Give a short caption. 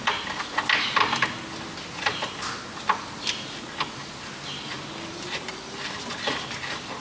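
Irregular clicks and light knocks of plastic and metal as a radiator cooling fan and its shroud are worked into place by hand in a car's engine bay.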